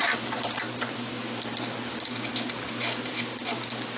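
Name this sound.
scope mount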